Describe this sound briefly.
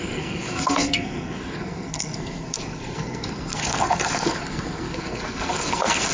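Shallow water sloshing and trickling.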